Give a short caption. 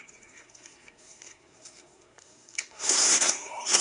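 Several loud wet slurps of jajangmyeon noodles and black-bean sauce from a bowl held up to the mouth, with chewing in the quieter stretches between.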